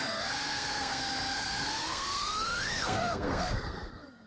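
FPV quadcopter's brushless motors whining, the pitch climbing steadily and then dropping sharply about three seconds in as the throttle is cut. The sound falls away briefly near the end before the motors spool up again.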